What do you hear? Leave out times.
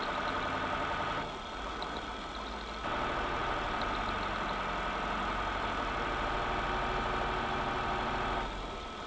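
A vehicle engine idling steadily, its note shifting a few times.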